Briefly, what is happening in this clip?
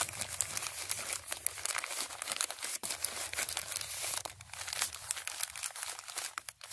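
Newspaper packing paper crumpling, crinkling and tearing as newspaper-wrapped parts are unwrapped by hand.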